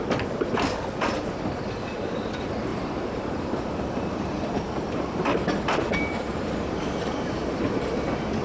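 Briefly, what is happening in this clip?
Narrow-gauge train running along the track: a steady rumble.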